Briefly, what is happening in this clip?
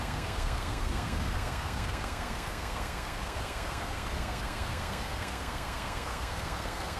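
Steady rain with rolling thunder.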